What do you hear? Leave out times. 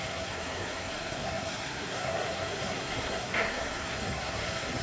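Marina boat lift's hoist running with a boat hanging in its slings.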